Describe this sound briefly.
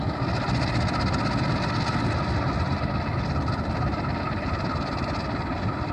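Three Indonesian diesel-electric locomotives running together along the track, a steady engine drone with rail noise that eases off gradually as they move away.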